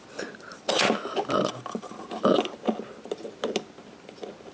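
Clicks and rattles of plastic plugs being handled and pushed together as a green extension cord is plugged in, with one sharp click about a second in.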